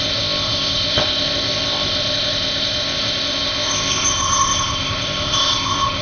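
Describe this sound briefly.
Sliding-table panel saw: a steady machine hum.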